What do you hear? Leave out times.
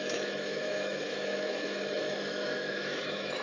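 Electric bench grinder running steadily.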